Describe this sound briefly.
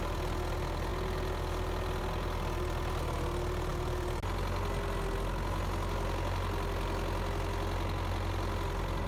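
Belarus MTZ-82 tractor's four-cylinder diesel engine running steadily under load, pulling a three-furrow plough through the soil.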